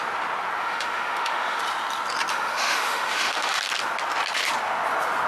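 Spicy lobster-flavoured potato chips crunching as they are chewed, a few crisp crunches clustered about three and a half to five seconds in, over a steady faint hiss.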